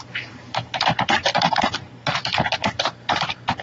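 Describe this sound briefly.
Typing on a computer keyboard.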